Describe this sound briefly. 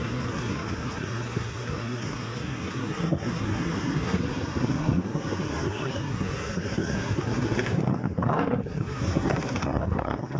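Steady vehicle running noise with wind rushing over the microphone while travelling along a road.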